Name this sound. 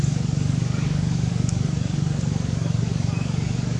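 engine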